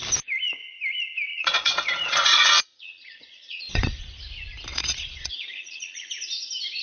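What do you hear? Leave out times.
Walking-tractor (power tiller) engine starting and running steadily.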